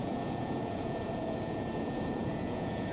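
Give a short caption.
A Kawasaki Heavy Industries C151 metro train (GTO-VVVF variant) running through a tunnel, heard from inside the carriage.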